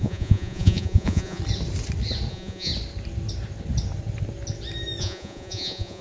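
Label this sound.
bird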